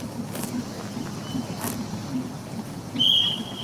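A single loud, steady, high-pitched beep, just under a second long, about three seconds in.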